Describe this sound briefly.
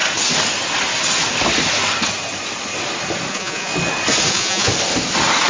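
Automatic carton erector and case sealer running: continuous mechanical clatter with frequent clicks and knocks, over a steady hiss of air from the pneumatic parts.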